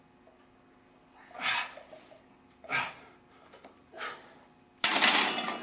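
A loaded barbell pressed overhead for reps, with a sharp forceful breath on each rep about every second and a half. About five seconds in, the bar comes down onto the rack with a loud metallic clank and a ringing rattle of the plates.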